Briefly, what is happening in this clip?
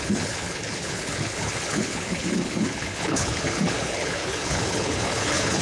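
Fishing boat engine running at speed, a steady drone with rushing wake water and wind.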